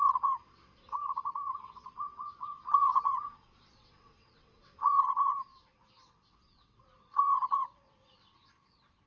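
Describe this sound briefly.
Local zebra dove (perkutut) singing loudly.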